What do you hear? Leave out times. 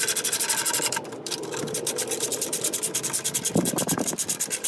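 Ratchet wrench clicking as it runs down and tightens the nuts holding the flame arrestor to the throttle body.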